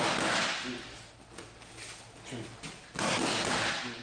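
Boxing gloves smacking against handheld focus mitts: two quick three-punch combinations, about three seconds apart.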